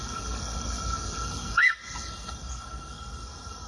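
A gray pit bull–type dog gives one short, high-pitched bark about one and a half seconds in, a thin, squeaky bark rather than a full one.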